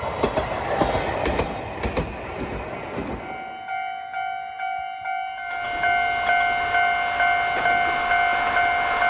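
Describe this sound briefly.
Japanese level-crossing alarm bells ringing with a steady, even beat while a Hankai tram's wheels rumble louder along the rails as it approaches and passes.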